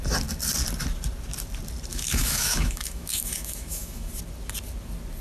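Scotch tape being pulled off its roll and torn, then handled against a cardboard tube: scattered short crackles, with the loudest rip lasting about half a second, some two seconds in.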